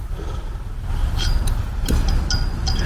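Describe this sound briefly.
Light metallic clinks and taps, each with a brief high ring, as metal guy-line fittings are handled against a steel post, with a low wind rumble underneath.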